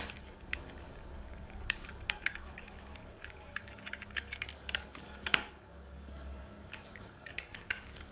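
Irregular small clicks and taps of hands working on electrical wiring at a switch's terminals, some sharper than others, over a low steady hum.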